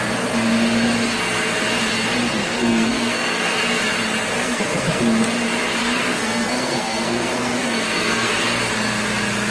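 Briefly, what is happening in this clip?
Vacuum cleaner running steadily while it is pushed over carpet, with a wavering hum and a few short knocks.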